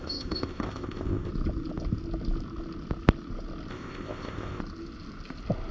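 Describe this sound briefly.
Underwater sound heard through a camera housing on a deep freedive.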